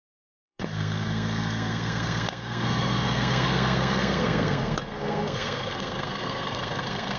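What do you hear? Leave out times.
Mercedes-Benz Sprinter van's diesel engine running as the van drives along a dirt track.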